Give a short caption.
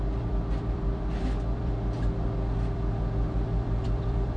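Turbocharged Chevy S-10 land-speed race truck's engine idling steadily while stopped.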